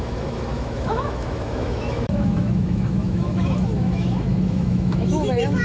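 Steady low rumble of a coach's engine idling. About two seconds in it gives way to a louder, steady airliner cabin hum, with voices near the end.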